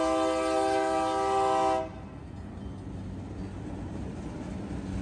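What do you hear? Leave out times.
ALCO C420 diesel locomotive sounding its horn in the grade-crossing pattern: two long blasts, one short and a final long one. After the horn stops, the locomotive's 12-cylinder ALCO 251 diesel engine is heard rumbling as it rolls past.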